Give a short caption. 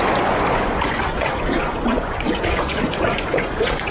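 Steady rush of river water.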